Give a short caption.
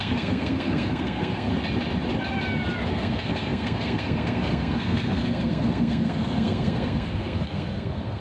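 Express passenger train passing at speed without stopping.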